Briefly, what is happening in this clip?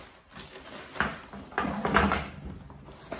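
Rustling and shuffling of bags and packed gear being handled and lifted out of a storage bin.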